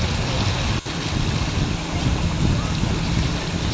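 Outdoor wind rumbling on the microphone over gentle waves washing against a rocky shore, a steady low rush, with a momentary dropout about a second in.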